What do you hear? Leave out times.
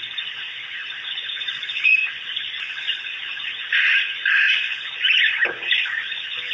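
A dense, steady chorus of calling frogs.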